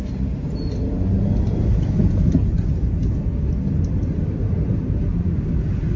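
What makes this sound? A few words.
car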